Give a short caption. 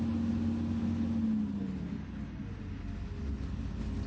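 2005 Case CX225SR excavator's Isuzu diesel engine running.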